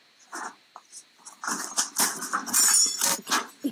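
A person's voice in short, loud bursts, loudest two to three seconds in.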